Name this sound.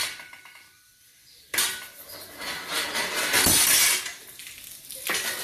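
steam pump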